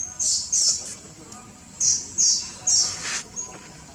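A bird calling: short, high, hissy chirps in twos and threes, about two a second, over faint background.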